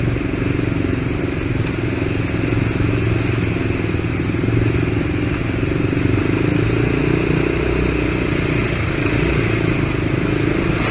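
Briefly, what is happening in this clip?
Quad (ATV) engine running steadily at low speed while the quad is ridden.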